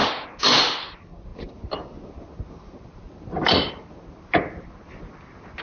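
Sharp metal clanks and scrapes of tools and parts being handled at a car's front hub and steering knuckle. Two loud ones come close together at the start and two more around the middle, with a few light ticks between them.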